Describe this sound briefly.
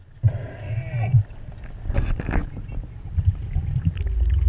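Underwater sounds picked up through a diving camera.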